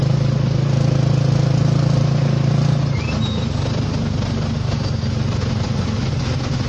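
Engine and road noise of a moving vehicle on a wet road, heard from inside: a steady low engine hum over a wash of tyre and road noise. About three seconds in, the engine note drops and grows quieter.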